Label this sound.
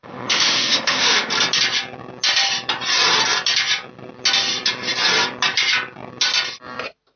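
water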